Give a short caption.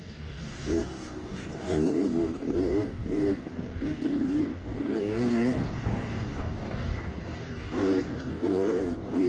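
Supermini motocross bike engine revving hard and falling back again and again as the rider accelerates, shifts and rolls off through the track's corners and jumps.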